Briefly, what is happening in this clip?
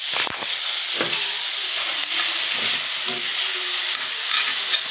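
Fiddlehead ferns, tomatoes and spice paste sizzling in a hot metal pot while a metal spoon stirs and scrapes against the pot. There are intermittent clinks and squeaky scrapes over a steady frying hiss.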